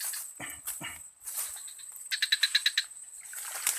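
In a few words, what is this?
frog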